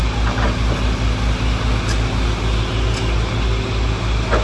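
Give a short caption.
Excavator's diesel engine running steadily, with a higher hum that comes and goes and scattered sharp clicks and knocks.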